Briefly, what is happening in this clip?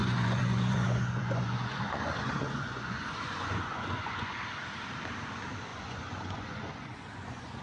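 Downtown street traffic: vehicles driving past with a low engine drone.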